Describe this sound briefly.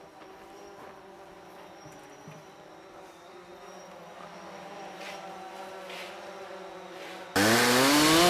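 Stihl 441 two-stroke chainsaw mounted in a portable chainsaw mill, cutting through a beam.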